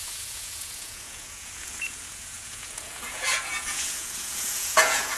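Potato and bacon hash sizzling on a Blackstone steel flat-top griddle, with a steady hiss. A metal spatula scrapes through it twice in the second half.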